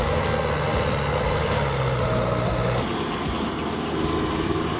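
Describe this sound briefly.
Kubota M6040SU tractor's diesel engine running under load while the tractor churns through deep paddy mud.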